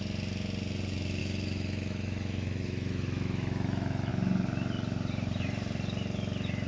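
A motor engine running steadily in the background, an even low hum that holds the same pitch throughout, with faint short high chirps in the second half.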